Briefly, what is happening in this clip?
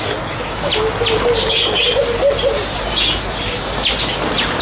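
Small garden birds (weavers, sparrows and bulbuls) chirping busily around a feeder, a steady stream of short high chirps, with wings fluttering as they land and take off.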